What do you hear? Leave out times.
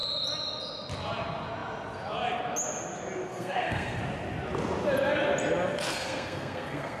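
Basketball game sounds in a large gym: the ball bouncing on the hardwood court among indistinct voices, with the echo of the hall.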